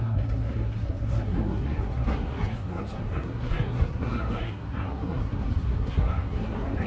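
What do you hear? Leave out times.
Vintage rail motor car running along the track: a steady low engine drone with wheel-on-rail noise.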